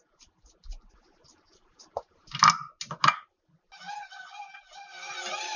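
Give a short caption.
Metal measuring cups and utensils clinking and scraping against a stainless steel mixing bowl in quick runs of taps as dry ingredients go in and are stirred.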